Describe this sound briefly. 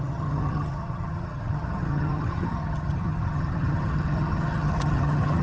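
Mercedes CLS W219 engines under full-throttle acceleration from a standstill, heard from inside the car. The first is a CLS 350 CGI's 3.5-litre direct-injection V6, its note climbing and dropping back at each upshift. After a sudden cut, a CLS 500's 5.0-litre V8 pulls hard with a steadier, rougher note.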